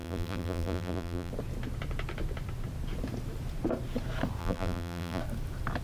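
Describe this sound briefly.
Paper confetti, scraps and hair spilling out of a clear vacuum dust bin onto carpet: soft pattering and rustling with many light ticks.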